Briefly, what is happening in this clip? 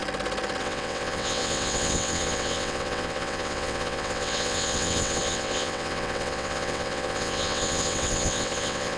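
Steady mechanical whirr and clatter of a running film projector.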